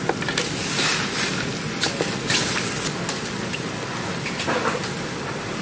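Spicy pork ribs in sauce sizzling steadily in a wok, with scattered clacks of a wooden spatula stirring against the pan.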